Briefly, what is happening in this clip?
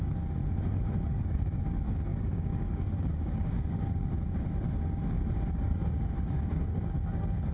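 Steady cabin roar of a Boeing 737 airliner in flight on approach, heard from a window seat, with a faint steady whine above it.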